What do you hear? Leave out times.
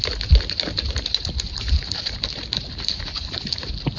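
A cat eating wet food from a paper plate, close up: irregular wet chewing and lapping clicks, a few of them louder.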